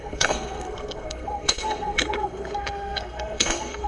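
A steel tool striking a steel elastic rail clip on a concrete-sleeper track, driving the clip into its seat: three sharp metallic blows with a brief ring, about a second and a half apart, and a lighter knock between the second and third.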